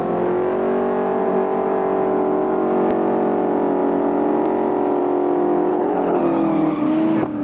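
1969 Ford Mustang fastback's engine held at high, steady revs in a burnout while the rear tyres spin and smoke; near the end the revs drop away.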